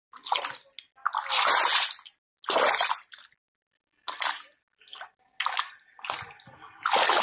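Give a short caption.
Hands squelching and splashing in wet mud and shallow muddy water while groping for fish, a string of short, irregular squishes and splashes with brief silences between them.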